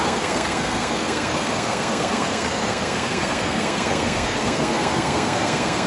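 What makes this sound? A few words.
stream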